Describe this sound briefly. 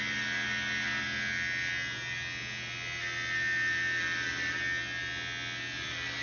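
Electric hair clippers running with a steady buzz while shaving hair off a head.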